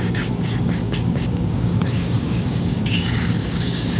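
Felt-tip marker writing on paper, faint: a few short strokes, then two longer scratchy strokes about halfway through as a wavy outline is drawn around the equation.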